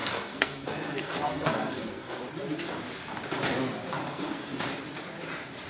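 Savate bout in a hall: a few scattered sharp knocks of boxing gloves striking and feet on the mat, over faint background voices.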